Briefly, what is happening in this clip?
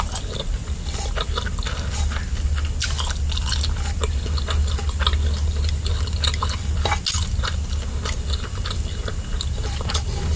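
A person chewing a mouthful of spicy instant noodles: soft, wet mouth sounds with a few sharper clicks, over a low steady hum.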